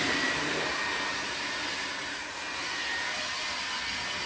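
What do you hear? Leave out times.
Electric air pump of an inflatable hot tub running with a steady rushing hum.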